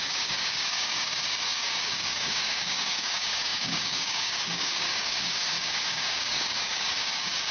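Steady, loud hiss of steam venting from three standing steam locomotives: a 2-8-2T tank engine, a three-truck Climax and a three-truck Heisler. The hiss holds even throughout, with no exhaust beat, since the engines are not moving.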